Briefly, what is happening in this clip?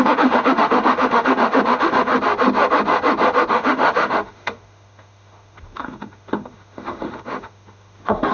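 Hand file rasping back and forth across wood in rapid, even strokes, in two long runs with a brief pause between them. Scattered knocks and taps of the tool and board come before and after.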